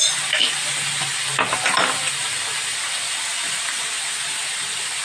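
A whole duck browning in hot ghee in a large aluminium pot, giving a steady sizzle. A few light clicks and taps come about half a second, one second and one and a half seconds in.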